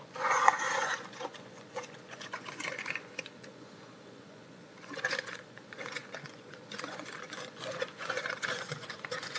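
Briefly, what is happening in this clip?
Clear plastic parts bag and the crumpled brown paper inside it crinkling as hands handle and open it, in irregular bursts.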